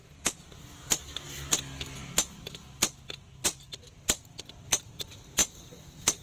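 Hand hammer striking red-hot leaf-spring steel on a cylindrical steel anvil post while forging a sword blade. About a dozen sharp, evenly spaced blows, roughly three every two seconds.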